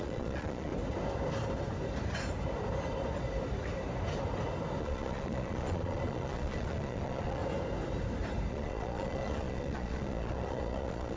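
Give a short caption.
Freight train of hopper cars rolling past close by: a steady rumble and rattle of steel wheels on the rails, with scattered clanks and a faint high wheel squeal.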